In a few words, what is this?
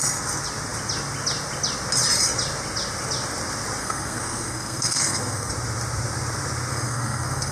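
ladle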